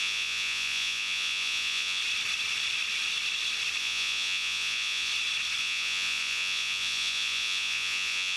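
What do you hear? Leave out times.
Steady, loud rush of airflow over a wing-mounted camera on a light aircraft in flight, with a faint steady engine and propeller drone underneath.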